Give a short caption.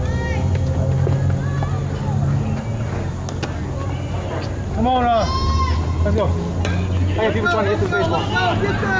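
Distant, unclear voices of players and coaches calling out on a ball field.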